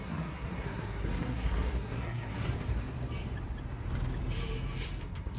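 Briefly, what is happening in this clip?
Mercedes-Benz MB-trac 1300's six-cylinder turbo diesel running under way, heard from inside the cab: a steady low rumble with a high whine that wavers in pitch.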